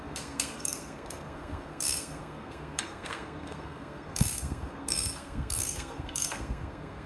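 Half-inch ratchet with a 36 mm socket clicking in about ten short, irregular bursts while a motorcycle fork tube cap is turned down against the fork spring.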